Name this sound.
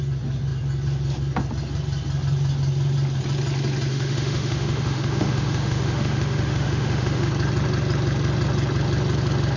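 car engine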